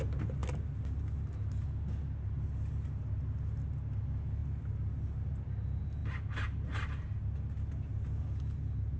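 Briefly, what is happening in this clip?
BMW HP4 motorcycle's inline-four engine running under way, a steady low rumble whose pitch steps up and down several times.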